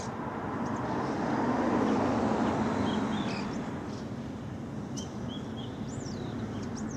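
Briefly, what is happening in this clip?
Bull-headed shrike calling in short, sharp, high notes scattered irregularly.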